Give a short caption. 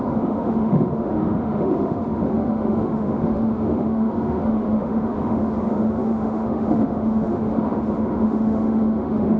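Keisei commuter train heard from inside the car while running, a steady rumble with a constant motor hum.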